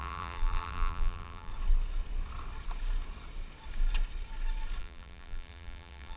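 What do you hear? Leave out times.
Wind on a helmet-mounted camera's microphone, with the tyre noise and rattle of a mountain bike riding fast down a dry dirt trail.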